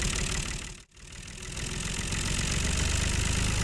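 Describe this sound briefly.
Tractor engine running steadily at idle with a low, regular chugging.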